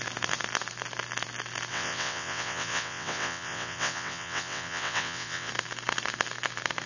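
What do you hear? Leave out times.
Gas-shielded flux-cored (dual shield) arc welding.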